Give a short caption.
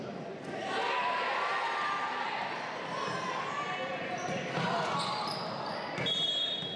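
Basketball game in a gymnasium: a ball bouncing on the hardwood court amid spectators' and players' voices, all echoing in the large hall.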